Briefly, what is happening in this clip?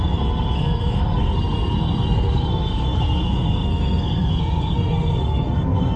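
Many motorcycle engines running together in a large slow-moving procession, a steady dense drone with no single engine standing out.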